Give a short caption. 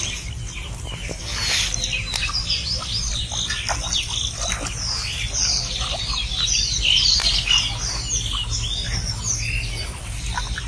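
Many small birds chirping and twittering together in a dense, unbroken chorus of quick high calls, with a few brief sharp clicks.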